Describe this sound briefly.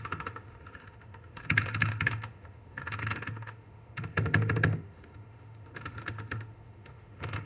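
Typing on a modded mechanical keyboard, in about a dozen short runs of rapid keystrokes with brief pauses between them. Its owner calls the sound not so thocky.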